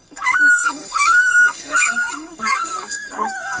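Kangal dog whining: a run of about six short, high-pitched whines, each less than a second apart.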